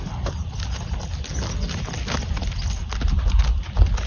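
Goat hooves tapping and scuffing irregularly on dry, stony ground as two goats jostle in play, with faint scattered clicks and knocks. A sharper knock comes right at the end.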